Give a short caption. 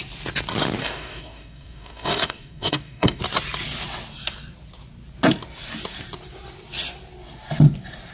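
Wooden spatula scraping thick, sticky jaggery-and-peanut chikki mixture out of a metal karahi into a clay bowl, with several sharp knocks along the way.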